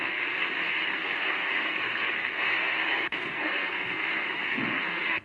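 Loud, steady noise of storm wind and driving rain, played back through a screen's speaker. It cuts out briefly near the end.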